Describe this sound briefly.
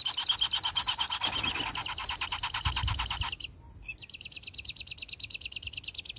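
Hornbill calling.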